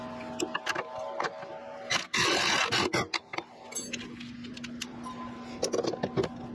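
A wrench working the nut on a stainless steel exhaust hanger bracket: scattered metal clicks and clinks, with louder scraping rasps about two seconds in and again near the end.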